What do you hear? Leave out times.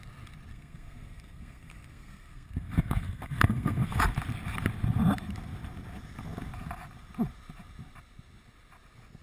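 Wind buffeting the microphone of a camera worn while skiing downhill, over the hiss and scrape of skis sliding on packed snow.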